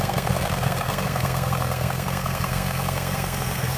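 Chrysler 105 hp two-stroke outboard motor running steadily with its cowling off, an even pulsing engine note.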